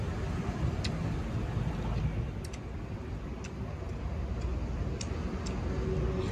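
Eating utensils tapping and clicking against a bowl of noodle soup during a meal, a sharp click every second or so, over a steady low rumble.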